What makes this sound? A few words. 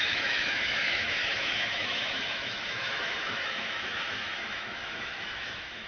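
steam locomotive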